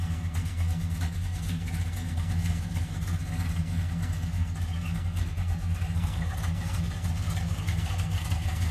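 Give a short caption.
1967 Plymouth Belvedere GTX's 440 Super Commando big-block V8 idling steadily through its exhaust.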